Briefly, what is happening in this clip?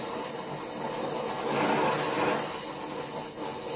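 Hissing flame of a Donmet 132A micro gas-welding torch working on steel with filler wire.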